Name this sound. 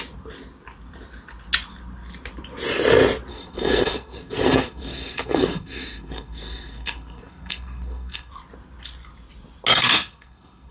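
eating noodles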